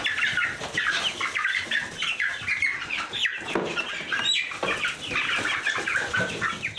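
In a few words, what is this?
chicken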